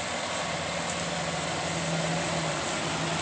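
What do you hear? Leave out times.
John Deere 6250R tractor's six-cylinder diesel engine running steadily under load as it pulls a reversible plough through the soil.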